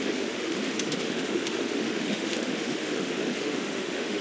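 Steady hiss with a few faint scattered clicks: the background noise of the recording, with no speech.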